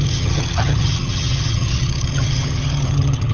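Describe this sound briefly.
Fishing boat's engine running steadily, a low continuous drone, with a hiss of wind and water over it.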